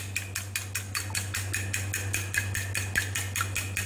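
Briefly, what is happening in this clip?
A metal fork beating egg yolks in a ceramic bowl.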